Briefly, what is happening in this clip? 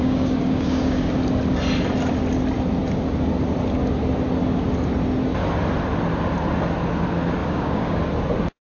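A steady low engine hum under a haze of outdoor noise.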